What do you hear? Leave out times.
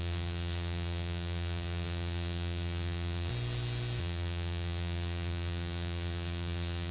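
Loud, steady electrical mains hum with a buzzy stack of overtones, unchanging in level, picked up in the microphone and audio line as interference.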